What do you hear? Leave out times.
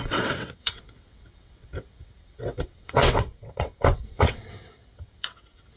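A centre punch clicking against a thin steel plate to mark the hole centres, about half a dozen sharp metallic clicks, with the plate rubbing and scraping on the bench between them.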